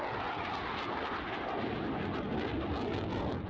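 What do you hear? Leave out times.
Saab 35 Draken's afterburning Volvo RM6 turbojet flying past with the afterburner lit: a loud, steady jet roar.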